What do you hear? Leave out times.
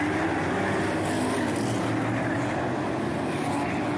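A field of dirt-track street stock race cars running together, their engines' pitch rising and falling as the cars accelerate and lift through the turns.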